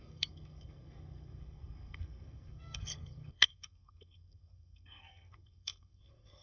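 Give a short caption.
A person eating a soupy algae laab with a metal spoon: slurping and chewing, with sharp clicks of the spoon against the enamel bowl.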